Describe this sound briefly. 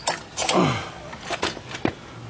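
Ratchet strap holding up a motorcycle being worked: a rapid, irregular run of metal ratchet clicks.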